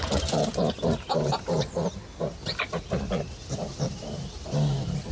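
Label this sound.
pig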